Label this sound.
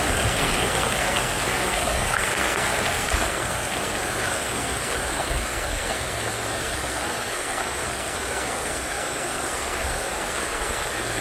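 stream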